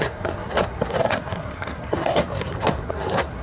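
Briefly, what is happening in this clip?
Sneakers slapping and scuffing on asphalt, with knocks from a skateboard, as the rider pushes off with alternating feet.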